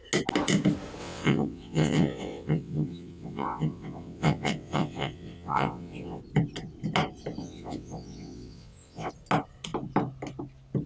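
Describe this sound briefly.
Phillips screwdriver bit of a Leatherman Surge multitool backing a wood screw out of a wooden block: a string of irregular clicks and creaks as the screw turns and the tool is re-gripped.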